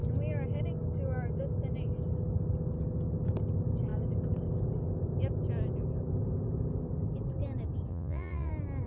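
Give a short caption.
Cabin noise of a moving Ford Mustang: a steady low engine and road rumble with a steady hum.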